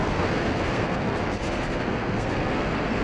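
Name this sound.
wind noise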